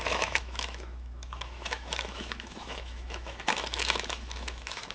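Brazil nut cookie packaging being opened, crinkling and tearing in irregular bursts, loudest just after the start and again about three and a half seconds in.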